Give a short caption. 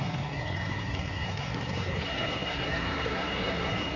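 CH-53E Super Stallion helicopter heard from inside its cabin: a steady low rotor hum under a high turbine whine.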